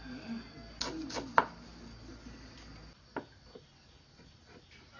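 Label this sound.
rooster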